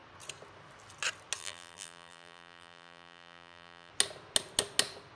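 Metal spoon clinking against the inside of a steel mixer-grinder jar while scooping out ground carrot paste. A few scattered clinks come first, then four quick, sharp taps near the end.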